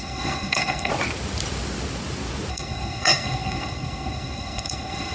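Four short, sharp clicks of small hard objects being handled, the loudest about three seconds in, as bead and glitter toppings are added to a glass bowl of slime.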